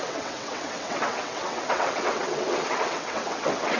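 Lacquered MDF TV stand gliding across the floor as it is swung back into place: a faint, uneven rolling noise with a few light knocks.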